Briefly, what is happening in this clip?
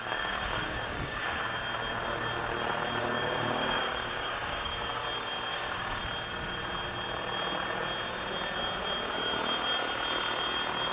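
Frenzy 600E electric RC helicopter on a 5S pack flying overhead: a steady high motor whine over the whir of the rotor blades, swelling and dipping a little as it moves about.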